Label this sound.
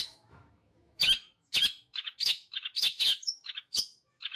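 songbird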